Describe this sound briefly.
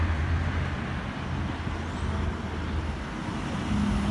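Heavy diesel trucks driving past. Their deep engine notes rise and drop in steps as they change gear.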